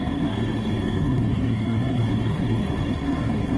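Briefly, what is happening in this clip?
Military Mil Mi-17 transport helicopter in flight, its turbine engines and rotor making a loud, steady drone with several steady whining tones over it, heard from on board. The sound shifts abruptly a few times where shots are joined.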